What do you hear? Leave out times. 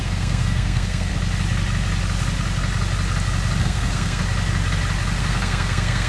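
An engine idling steadily: an even low hum that does not change, with a faint thin tone above it.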